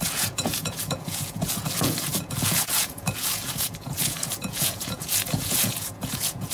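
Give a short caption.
Hands squeezing and kneading raw ground meat mixed with chopped onion in a glass bowl: a dense run of small wet clicks in the first part, sparser after.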